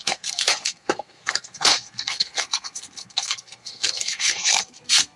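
Trading-card pack wrapper being torn open and crumpled by hand: a quick, irregular run of sharp crinkles and crackles, the loudest about two seconds in.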